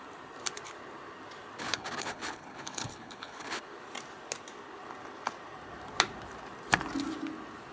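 A dozen or so faint, sharp clicks and light scrapes at uneven intervals, from a clear plastic tool working enamelled copper wire into the slots of an electric motor stator while a new starting winding is laid in.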